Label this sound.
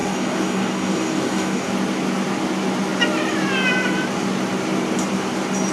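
cat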